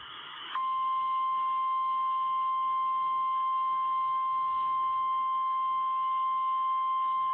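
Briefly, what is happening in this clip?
Emergency Alert System activation on a radio broadcast for a flash flood warning.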